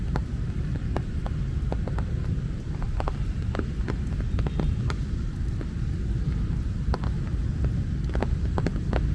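Raindrops tapping on an umbrella overhead as separate, irregular sharp ticks, over a steady low rumble.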